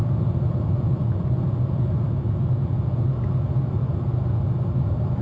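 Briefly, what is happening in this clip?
A steady low rumbling noise throughout, with a few faint short ticks on top of it.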